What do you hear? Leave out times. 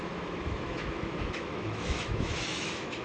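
Rubbing and scraping from hand work with a tool at a bicycle's crank and pedal during assembly, with a few light clicks.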